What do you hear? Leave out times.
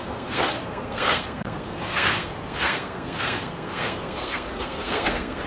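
Julienned potato strips frying in oil in a black pan.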